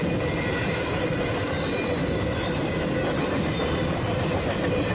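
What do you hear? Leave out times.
Double-stack intermodal freight cars rolling past on the near track: a steady rumble and clickety-clack of wheels on rail.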